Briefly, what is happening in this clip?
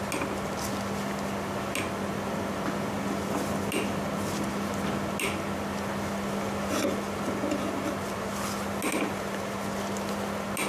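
A tap being hand-turned into a hole in a Maytag engine carburetor cap held in a lathe chuck.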